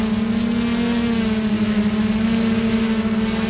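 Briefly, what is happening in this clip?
Quadcopter drone's propellers and motors humming steadily in flight, with a few brief wavers in pitch as the motors adjust.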